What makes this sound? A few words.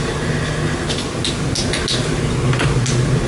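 clicks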